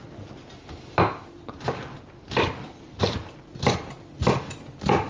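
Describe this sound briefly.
Kitchen knife chopping fresh chillies on a cutting board: about nine separate, unhurried strikes, each a sharp knock on the board.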